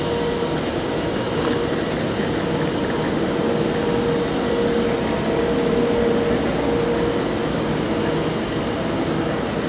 Antwerpen, Belgique - SNCB Antwerpen Centraal Station
Soundscape of the Antwerpen Centraal station. In first, the very big cupola, with intense reverberation. After on the platform, a train leaving the station, to Breda in the Nederlands.
Antwerpen, Belgium, August 2018